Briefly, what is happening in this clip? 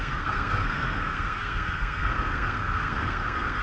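Wind rushing over an action camera's microphone while snow kiting at speed, with skis hissing over hard wind-packed snow: a steady rushing noise with a low rumble underneath.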